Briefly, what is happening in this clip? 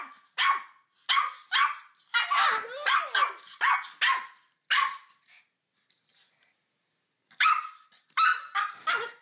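Yorkshire terrier barking, short high-pitched barks in quick succession.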